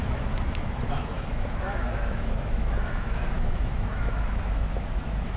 Soundscapes > Urban
A walk through london
Walking through the London traffic on the way back from a shoot. lots of engine motors busses traffic lights and chatter
ambience, lights, london, traffic, urban